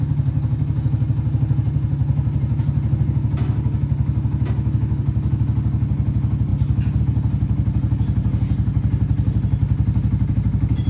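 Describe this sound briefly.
Yamaha MT125's 125 cc single-cylinder four-stroke engine idling steadily through an aftermarket Akrapovic exhaust.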